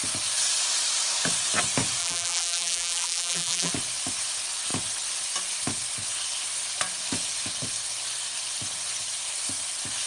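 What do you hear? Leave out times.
Chopped onion, bell peppers, corn and peas sizzling in hot oil in a metal pan as a spatula stirs them, scraping and knocking against the pan.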